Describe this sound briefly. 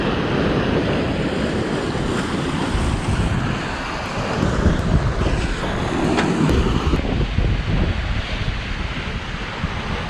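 Wind buffeting the microphone over the steady rush of water gushing out of a large pipe outlet into a reservoir, with small waves on the lake.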